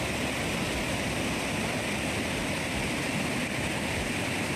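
River water rushing over rocks: a loud, steady, even noise that holds without change.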